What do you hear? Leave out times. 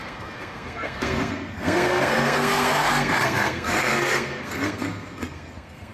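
Grave Digger monster truck's supercharged V8 revving hard under acceleration as the truck takes a dirt ramp.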